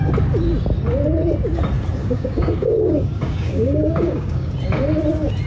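Domestic pigeons cooing: a run of about six low coos, roughly one a second.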